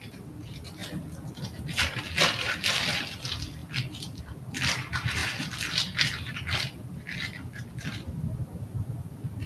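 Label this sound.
rustling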